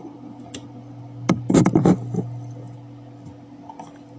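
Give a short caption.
Scattered clicks of a computer mouse and keyboard.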